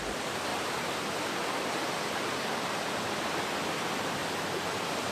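A fast, rain-swollen river rushing through rocky rapids: a steady, loud rush of white water.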